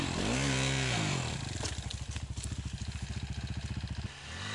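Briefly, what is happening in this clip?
250 cc enduro dirt bike engine running under throttle on a forest trail, heard close up from the bike itself.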